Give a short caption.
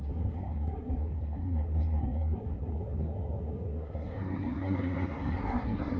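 Tohoku Shinkansen train running at speed, heard from inside the passenger cabin.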